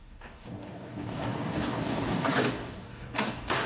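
A door latch and lock being worked as a door is opened: a rustling mechanical rattle, then two sharp clicks near the end.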